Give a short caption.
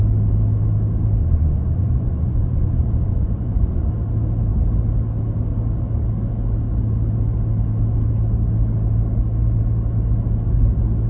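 A car driving at road speed: steady low engine hum and tyre rumble.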